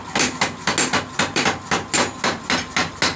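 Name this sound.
power hammer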